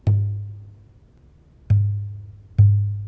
Sound effects > Objects / House appliances
Tapping finger in a Listerine plastic bottle, resulting into some nice bass tones. Recorded with Zoom H2.